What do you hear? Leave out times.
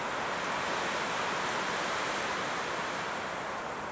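Strong wind rushing through pine and birch treetops.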